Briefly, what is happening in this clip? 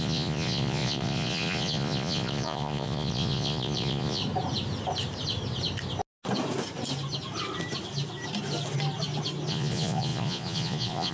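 Angle grinder grinding a steel sword blade.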